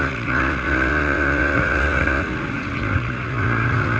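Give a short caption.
125-class racing ATV engine heard from on board, its revs rising and falling over and over as the throttle is worked on rough off-road trail.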